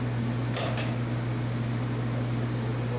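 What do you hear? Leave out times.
Pool balls clicking as shots are played.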